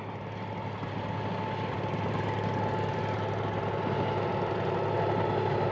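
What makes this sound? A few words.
train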